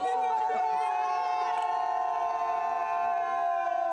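A crowd of children cheering, holding one long drawn-out shout together that sags slightly in pitch.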